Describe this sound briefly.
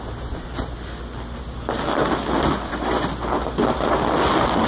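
Grappling on padded mats: gi fabric rustling, with bodies scuffing and knocking against the mats.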